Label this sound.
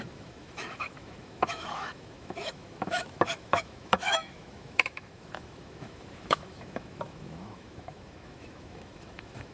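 kitchen knife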